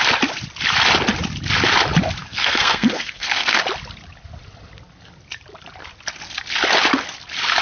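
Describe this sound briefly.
Liquid mud and water being scooped up and flung aside, over and over.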